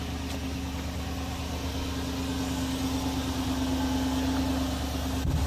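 Toyota Tundra's V8 engine idling steadily, slowly growing louder, with one brief low thump near the end.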